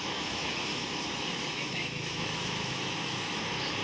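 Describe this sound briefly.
A steady engine hum.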